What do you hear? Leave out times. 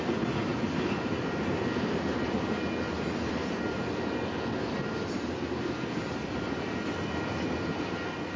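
Intermodal freight train of truck trailers on flatcars rolling past, a steady rumble of steel wheels on rail with faint steady high tones over it.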